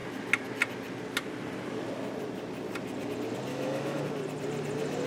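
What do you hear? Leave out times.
A few sharp clicks and taps from a hand tool and plastic trim being handled at the car's front end, over a steady outdoor hiss.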